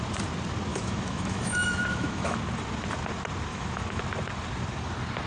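Steady low workshop hum with scattered light clicks and taps, as tools are handled at the truck's front wheel to remove it. A short squeak about one and a half seconds in.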